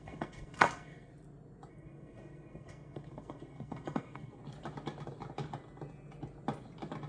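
Hand-cranked rotary drum cheese grater being turned, its crank and drum giving a fast run of small clicks and rattles as a block of cheese is shredded, with one louder knock about half a second in. A faint steady hum runs underneath.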